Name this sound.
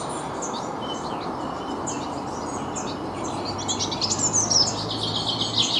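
songbird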